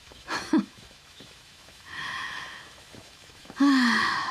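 A woman's breathy non-speech vocal sounds: a short hum a little over half a second in, a soft unvoiced exhale about two seconds in, and a louder voiced sigh falling in pitch near the end.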